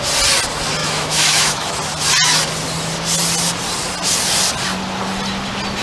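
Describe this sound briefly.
A fishing pole being handled while a hooked fish is played.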